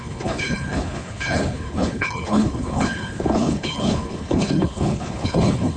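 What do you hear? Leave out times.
1907 Baldwin 0-6-0 steam locomotive No. 58 working hard as it pulls a passenger train away.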